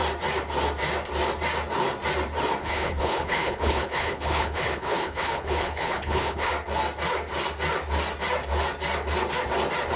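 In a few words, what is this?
hand saw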